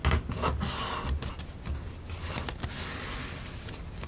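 Sheet of paper being folded and creased by hand: crackling and rustling of the paper, with a sharp crackle near the start and a longer scrape of fingers run along a crease in the middle.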